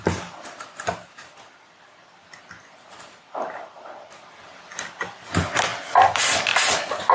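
Light clicks and taps of a small circuit board and a soldering iron being handled on a desk, growing into a dense run of clattering clicks from about four and a half seconds in as the iron is put down and the board picked up.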